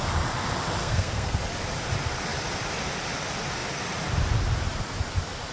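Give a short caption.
Mountain torrent rushing over small cascades between boulders: a steady hiss of falling water.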